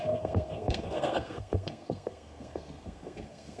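Handling noise: a string of light knocks and taps from hands on the recording device and the acoustic guitar, thinning out after the first two seconds. In the first half second a guitar note is still ringing out and fading.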